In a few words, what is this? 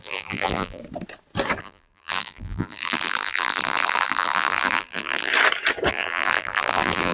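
paper bag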